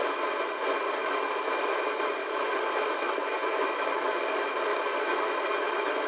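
Steady hiss of static on an open two-way radio channel, with no voice on it.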